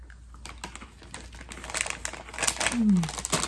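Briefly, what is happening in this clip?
A person biting into and chewing a crunchy sprinkle-coated pretzel.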